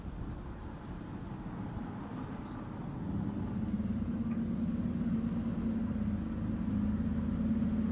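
Aston Martin Vantage GT8's V8 running steadily at low speed, its hum growing louder as the car approaches.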